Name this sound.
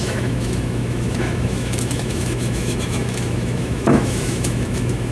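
ceramic piece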